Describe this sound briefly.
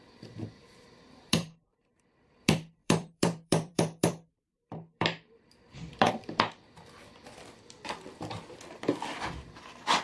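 A hammer striking a metal setting tool held on a leather bag to set hardware.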